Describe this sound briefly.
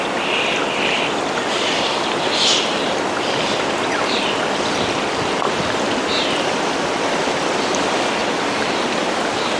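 Lakeside ambience: water lapping steadily at the shore, with birds calling over and over in short high notes and a few sharp clicks.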